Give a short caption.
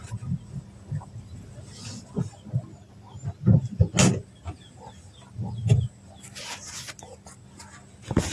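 Inside the cabin of a 2012 Kia Rio hatchback.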